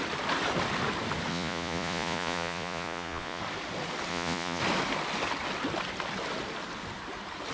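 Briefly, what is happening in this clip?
Small sea waves washing in over boulders and pebbles.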